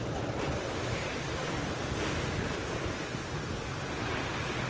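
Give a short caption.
Storm-force wind blowing across the microphone.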